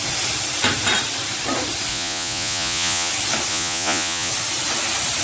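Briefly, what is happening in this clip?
Corn, carrots, beans and onions sizzling in butter in a pan while a wooden spatula stirs them, with a few knocks of the spatula against the pan.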